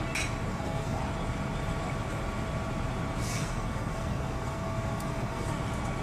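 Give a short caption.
Fire engines running at the scene: a steady engine drone with two constant whining tones, broken by a few short, sharp bangs.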